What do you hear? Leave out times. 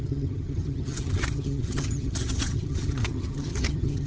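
Grass and stems being pulled and torn up by hand: irregular rustling and crackling snaps over a low, steady hum.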